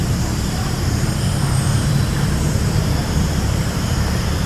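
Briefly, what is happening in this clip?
Steady outdoor background noise: a continuous low rumble with an even hiss above it, with no distinct calls or knocks.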